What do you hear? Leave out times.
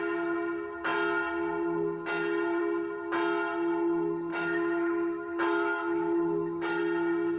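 Church tower bells in full peal, ringing for morning prayer.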